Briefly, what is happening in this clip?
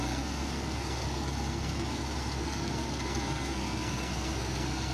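Hitachi crawler excavator's diesel engine running steadily, an even drone with no big change in speed.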